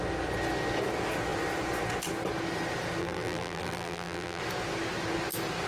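Steady mechanical hum of a chairlift station's running machinery, with a couple of short sharp metal clicks from a climbing harness being unbuckled.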